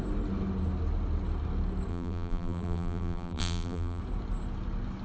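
A 2001 New Flyer D40LF bus's Detroit Diesel Series 40 inline-six diesel running with a steady low drone, its pitch easing down just at the start. About three seconds in comes one short, sharp hiss of air from the air brakes.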